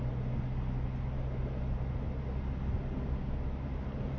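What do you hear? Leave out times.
A car driving along at a steady speed, heard from inside the cabin: a steady low drone of engine and road noise.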